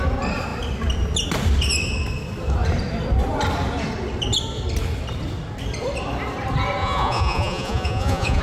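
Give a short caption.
Badminton play in a large, echoing sports hall: sharp racket strikes on the shuttlecock and footsteps on the wooden court, scattered irregularly through the rallies, over a steady murmur of voices from the surrounding courts.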